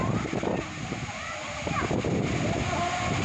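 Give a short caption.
Voices shouting and calling out.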